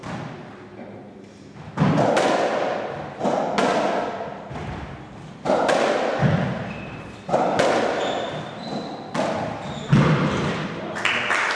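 Racketball rally on a squash court. The rubber ball is struck by the rackets and slams into the walls, each hit ringing out around the court, roughly one every second or two. Applause breaks out near the end.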